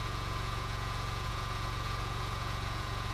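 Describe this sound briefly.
Gas-engine pressure washer (4,000 PSI) running steadily while it waits with the trigger off, a constant mechanical drone with an even fast pulse.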